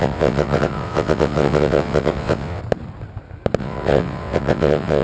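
Aerial fireworks bursting: a rapid, irregular series of sharp cracks and bangs, several a second, with a brief lull a little past the middle.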